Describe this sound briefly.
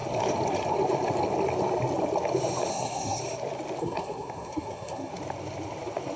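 Underwater sound of a scuba diver's regulator breathing, heard muffled through a camera's underwater housing: steady bubbling and rushing of exhaled air.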